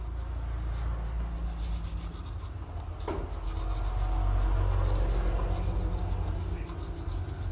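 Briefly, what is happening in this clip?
Soft-bristled bamboo-charcoal manual toothbrush scrubbing back and forth against the teeth, continuous and uneven, over a steady low rumble.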